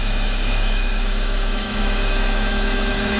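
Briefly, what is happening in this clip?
Small helicopter's engine and main rotor running, heard from inside the open cockpit: a loud, steady drone with a high whine.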